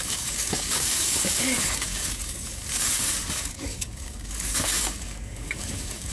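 Paper napkin rustling and crinkling in several short bursts as it is handled and wiped across the mouth, with a few light clicks.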